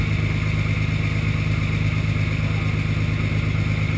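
Truck engine running steadily at idle, a low even drone, most likely the crane truck's engine kept running to power its knuckle-boom crane.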